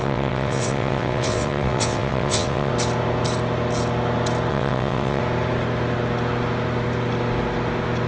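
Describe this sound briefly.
A hand ratchet driver loosening the ignition coil mounting bolts on a small engine.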